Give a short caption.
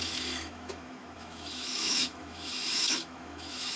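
Turning gouge cutting the outside of a spinning red oak blank on a wood lathe: a rough, hissing scrape of steel on wood, broken by short pauses as the tool comes off the wood.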